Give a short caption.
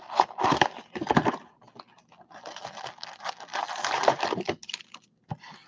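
Foil-wrapped packs of 2019 Topps Chrome baseball cards crinkling and rustling as they are pulled from their cardboard box and stacked on a table. The sound comes in irregular bursts, with a few sharp knocks.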